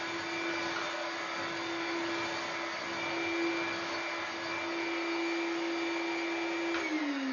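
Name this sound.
vacuum cleaner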